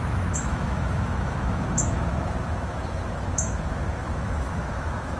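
A small bird's short, thin, very high call, repeated four times about every second and a half, each note dropping slightly, over a steady low outdoor rumble.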